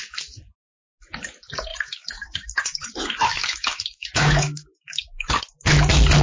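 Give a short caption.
Glittery slime squeezed and kneaded by hand, making wet squelches and squishes in irregular bursts.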